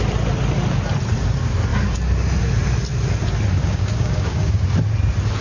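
Loud steady rumble of a rainy street: heavy rain on tarpaulin awnings mixed with motor traffic.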